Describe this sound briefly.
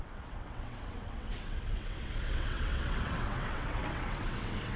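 JR Freight EH500 electric locomotive rolling slowly toward the listener at the head of a container train.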